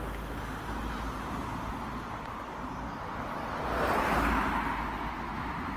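Cars passing close by on a road, their tyres and engines heard: one fading away just after the start, and a second swelling to its loudest about four seconds in, then fading.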